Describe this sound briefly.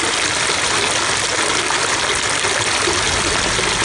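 Small stream of water splashing down over mossy rocks into a foaming pool: a steady, unbroken rush and splash, mostly in the higher register.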